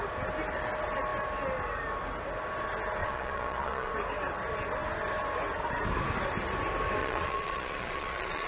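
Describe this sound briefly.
Two solar-powered electric outboard motors driving a pontoon ferry, running steadily with a constant whine over the rush of churned water.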